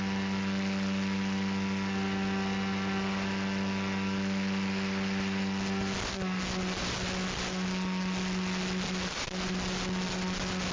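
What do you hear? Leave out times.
Electric motor and propeller of an RC paramotor running with a steady drone.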